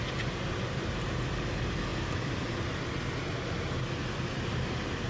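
Inside a moving car on a rough dirt track: a steady low rumble of tyres and engine, with a faint click or two about half a second in.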